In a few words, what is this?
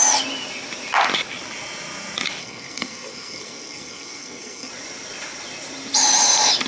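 owl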